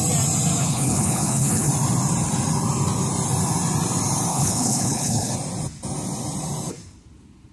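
Test noise played through the PA speakers: a loud, steady, hiss-like rush over the whole range from bass to treble, muted abruptly about seven seconds in after a brief dip just before.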